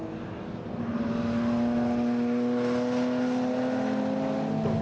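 A racing car's engine running hard at high, near-steady revs.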